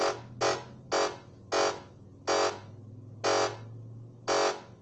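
SN76477 complex sound chip's VCO sounding in repetition mode: a string of short buzzy beeps, seven in all, that slow from about two and a half a second to about one a second as the repetition-rate control is turned down. A faint low hum sits underneath.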